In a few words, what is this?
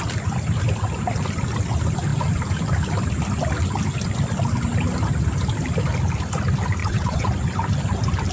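engine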